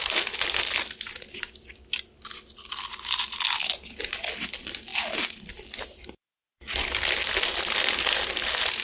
Taking snacks from the package and eating the snacks
bite, chips, crunch, eat, eating, feed, food, snack, snacks